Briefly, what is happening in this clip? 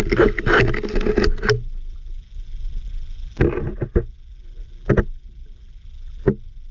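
Muffled underwater rumble picked up by a submerged camera.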